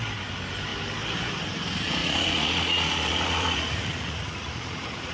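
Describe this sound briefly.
Traffic in a jam: vehicle engines idling and crawling.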